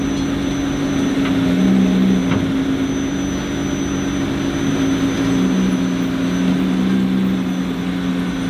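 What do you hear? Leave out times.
The Mercedes-Benz F200 Imagination's 6-litre V12 running at low speed.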